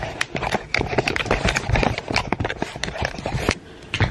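Handling noise from a camera being moved and set on a tripod: irregular clicks, knocks and rustling that stop shortly before the end.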